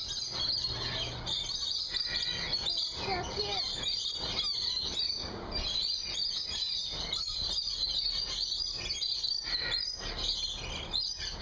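A flock of lorikeets chattering and screeching, a constant mass of shrill overlapping chirps, with faint human voices beneath.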